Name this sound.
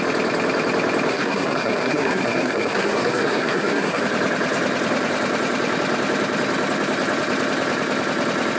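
lawn mower engine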